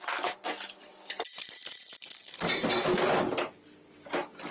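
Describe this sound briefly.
A hard plastic tool carry case being slid out of its cardboard box: cardboard scraping, plastic wrap crinkling and the case knocking as it is set down on a wooden table. The sounds come in irregular bursts.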